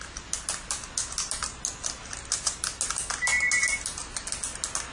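Typing on a computer keyboard: a fast, uneven run of key clicks as a sentence is typed out.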